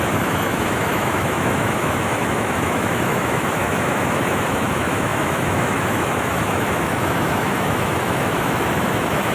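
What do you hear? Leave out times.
MAN B&W auxiliary diesel generator engine running, heard as a steady, even engine-room noise with no distinct beat.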